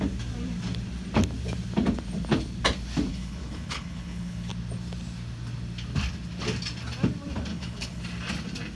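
Ropeway gondola moving slowly through its station: a steady low machine hum with irregular clacks and knocks as the cabin runs over the station's wheels and rails.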